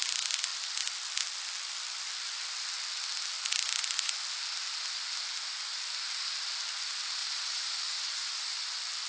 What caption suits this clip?
electric crackle buzz high tension powerline hydro dam
recorded with Sony PCM-D50, Tascam DAP1 DAT with AT835 stereo mic, or Zoom H2
hydro, electric, crackle, dam, powerline